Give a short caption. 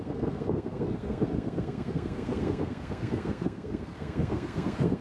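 Wind buffeting the microphone in uneven gusts, over the rushing of a river running through boulders and rapids. It is loud throughout.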